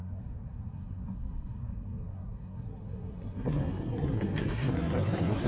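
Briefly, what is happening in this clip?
A steady low hum.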